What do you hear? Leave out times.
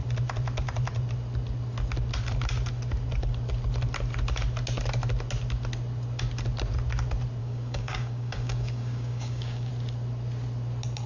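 Typing on a computer keyboard.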